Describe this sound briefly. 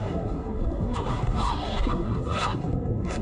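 Fishing reel working against a heavy fish in short spells, over steady low wind and water noise.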